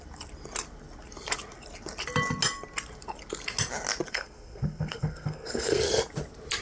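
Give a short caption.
Ducorps's cockatoo eating: irregular sharp beak clicks and crunches as it bites and chews.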